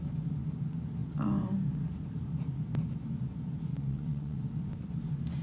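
Pen writing on paper as a short note is jotted down, over a steady low hum. A brief hummed voice sound comes about a second in, and a single click near the middle.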